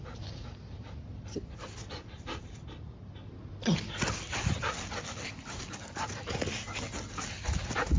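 Standard poodle panting. About three and a half seconds in, a steady rustling noise joins as the dog starts running across the grass, with a loud low thump about seven and a half seconds in.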